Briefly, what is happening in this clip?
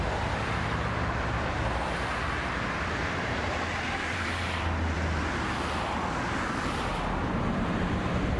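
Passenger train passing on the line below, with a steady rumble of its wheels on the rails.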